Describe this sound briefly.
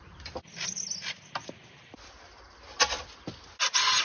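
Work sounds of handling lumber and tools: scattered knocks, clicks and scrapes.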